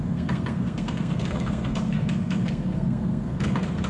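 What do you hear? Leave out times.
Typing on a computer keyboard: a continuous, uneven run of key clicks as a paragraph of text is entered, over a steady low hum.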